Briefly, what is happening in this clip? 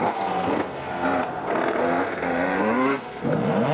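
HM CRE dirt bike engine running under way, its revs rising and falling again and again.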